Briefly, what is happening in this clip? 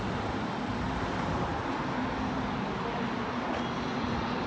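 Steady road traffic noise from passing vehicles.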